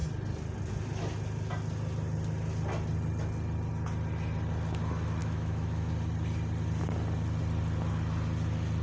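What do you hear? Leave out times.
Diesel bus engine heard from inside the saloon, pulling hard with a high whistle from a leaking turbo.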